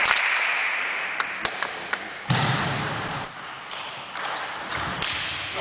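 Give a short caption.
Table tennis rally.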